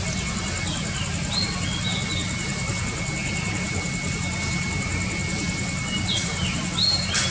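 Small birds giving short high chirps, a few about a second or two in and a cluster near the end, over a steady low rumble. A thin steady high tone runs beneath them and stops a little before the end.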